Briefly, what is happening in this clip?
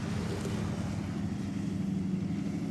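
SUV engine running as it drives slowly along a sandy track past the camera, a steady hum that grows louder as the vehicle comes close.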